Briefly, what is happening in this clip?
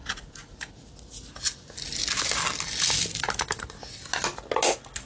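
Hands handling and opening small makeup and craft items, such as a printed card and a small glitter case.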